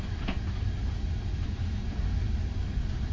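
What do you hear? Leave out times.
Low, steady rumble of a passenger ferry's engines and hull heard on board, slowly growing louder.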